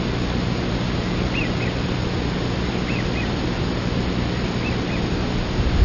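Ducks calling faintly, a few short calls over a low steady background noise. A low rumble comes in near the end.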